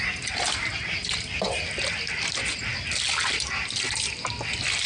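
Water poured from a small cup splashing and dripping onto the ground, with a few small knocks and a louder splash about three seconds in.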